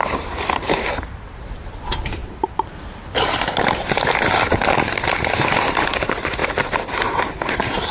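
Crinkling and rustling of a flour bag as self-raising flour is scooped out and measured by the cup, dense with small clicks and scrapes. It eases off for a couple of seconds about a second in, then picks up again.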